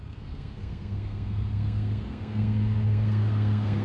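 Toshiba air-conditioner outdoor unit running: a steady low hum that grows louder over the first few seconds.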